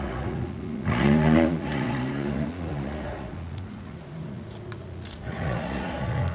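Passing road traffic: motor vehicle engines rising and falling in pitch as they accelerate by, three times, the loudest about one and a half seconds in, over a steady low engine hum.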